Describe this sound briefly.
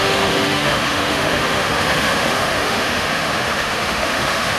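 A Jeep Wrangler JL wading slowly through a deep mud puddle: a steady wash of sloshing water around its tyres, with the vehicle's running noise underneath.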